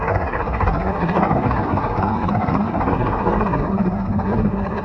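Ursus C-355/C-360 tractor's four-cylinder diesel engine running steadily at low revs, heard close up.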